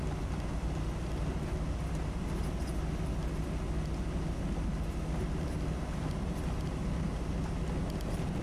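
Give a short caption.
Semi-truck on the highway: steady engine drone and road noise, with light rattles and clicks now and then.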